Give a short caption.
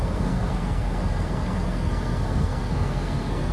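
Steady low rumble of a Mitsubishi Pajero Sport's engine and road noise, heard from inside the cabin while creeping in slow traffic.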